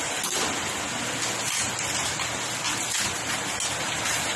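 Plastic wrapping around a glass bottle being snipped with scissors and peeled off by hand: a handful of sharp crackles and snips over a steady background hiss.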